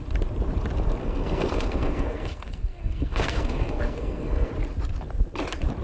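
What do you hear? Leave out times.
Mountain bike rolling fast down a dirt trail: tyres rumbling and the bike rattling, with sharp knocks over bumps, and wind buffeting the microphone.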